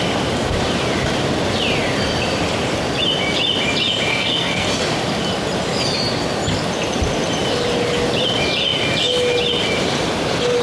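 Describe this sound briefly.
Northern cardinal singing: three bouts of quick repeated whistled notes, with a few single notes sliding downward between them, over a steady background hiss.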